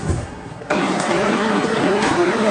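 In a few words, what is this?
metro train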